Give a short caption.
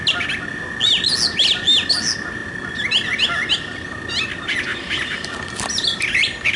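Many songbirds chirping and calling over one another in quick, overlapping phrases.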